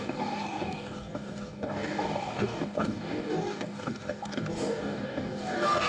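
Thick emulsion wall paint being stirred in a bucket with a stick: soft sloshing with small knocks of the stick against the bucket, and a louder swish about five and a half seconds in. Faint voices in the background.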